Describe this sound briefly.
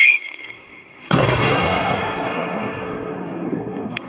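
Whistling firecracker: a short fuse hiss.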